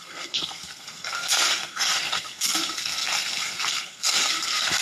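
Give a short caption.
A small open fire of dry leaves and twigs crackling and snapping, with rustling as dry leaves are handled and piled on; the snaps come in irregular spurts.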